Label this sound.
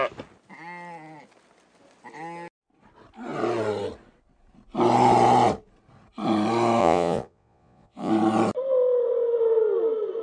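sheep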